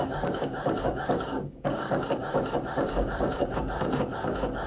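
Epson EcoTank ET-4760 inkjet printer running as it prints and feeds out a 4x6 glossy photo, a steady mechanical whirring made of fast, even ticks. It briefly cuts out just under two seconds in, then carries on.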